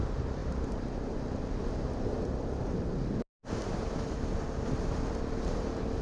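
Bajaj Pulsar NS200 motorcycle on the move at a steady speed, its engine a faint steady hum under heavy wind buffeting on the microphone. The sound cuts out for a split second just past halfway.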